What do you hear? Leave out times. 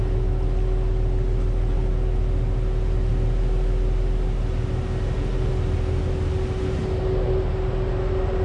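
Engines of a large party fishing boat running steadily underway, a deep rumble with a constant hum over it.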